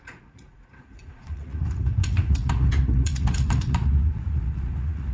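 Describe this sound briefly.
Gorenje front-loading washing machine's drum starting to turn with a big jacket as an unbalanced load.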